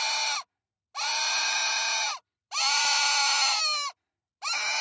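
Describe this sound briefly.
A pig squealing.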